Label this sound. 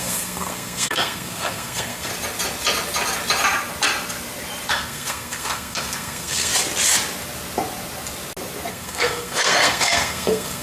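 ratchet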